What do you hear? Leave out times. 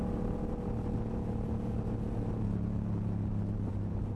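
Yamaha YZF-R7's parallel-twin engine through a Toce full-system exhaust, running steadily under way.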